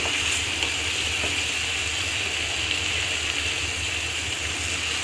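Chopped spinach sizzling steadily in an uncovered pan, with a steady low hum underneath.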